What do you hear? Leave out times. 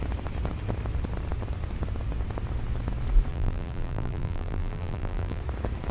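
Rain falling on an umbrella overhead: a dense, irregular stream of small drop taps over a steady wash of rain, with a low rumble underneath.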